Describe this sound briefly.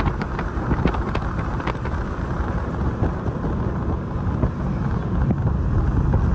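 Car travelling at speed: steady tyre rumble and wind noise.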